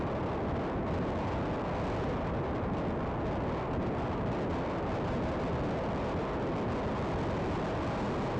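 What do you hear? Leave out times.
A car driving steadily along a highway: a constant, very loud rush of road and wind noise heard from inside the car, unchanging throughout.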